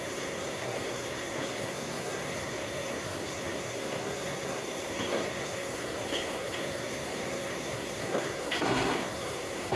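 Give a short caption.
Steady hum of the vacuum system drawing air to suck a heated thermoplastic blister down over a prosthetic socket cast.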